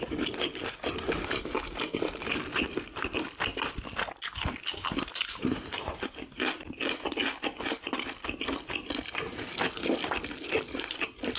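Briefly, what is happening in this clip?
Close-miked eating sounds of a person chewing mouthfuls of spicy cold noodles and braised meat: continuous chewing with many small sharp mouth clicks.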